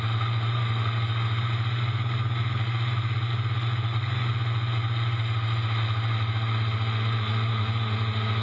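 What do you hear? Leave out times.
Quadcopter's electric motors and propellers droning steadily while it hovers, picked up by the GoPro mounted on the craft itself.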